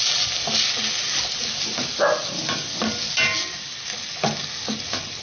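Chopped onion and ginger sizzling in hot oil in a stainless steel pot while a spatula stirs and scrapes them, knocking against the pot about twice a second. One sharper, ringing knock comes about three seconds in.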